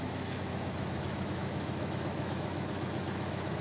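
Mitsubishi MT-21D mini tractor's four-cylinder diesel running steadily, driving its rear rotary tiller. The tiller turns smoothly, without knocks or jerks.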